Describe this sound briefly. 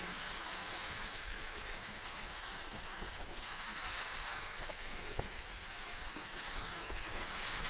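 Sea surf: small waves breaking and washing up the shore in a steady rushing noise, with a constant high hiss over it.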